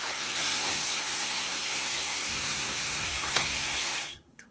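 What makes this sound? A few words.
hair dryer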